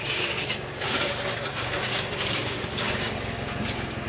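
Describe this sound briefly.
Deutz-Fahr tractor's diesel engine running steadily under load while pulling a disc plough through hard soil, with rattling and clanking from the plough frame and hitch linkage.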